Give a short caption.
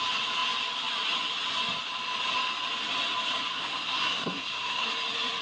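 Sawmill band saw running steadily with its blade cutting through a log of salam hardwood: a steady high-pitched whine over the sawing noise.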